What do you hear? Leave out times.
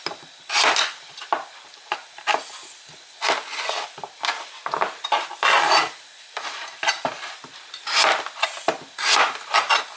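Kitchen knife slicing through a large zucchini on a cutting board.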